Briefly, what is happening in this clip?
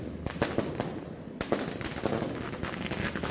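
Strings of firecrackers going off in a rapid crackle of bangs.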